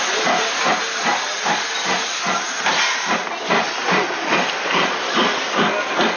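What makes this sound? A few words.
steam locomotive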